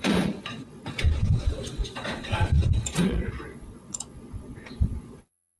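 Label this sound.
drinking fountain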